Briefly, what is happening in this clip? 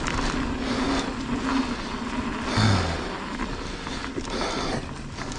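Rocky Mountain Altitude mountain bike rolling along a dirt forest trail: steady tyre noise over soil and fallen leaves, with small clicks and knocks from the bike.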